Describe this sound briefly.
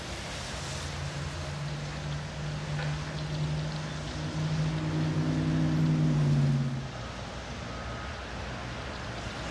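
A freight train's last hopper cars rolling away along the track, under a steady wash of road traffic and wind noise.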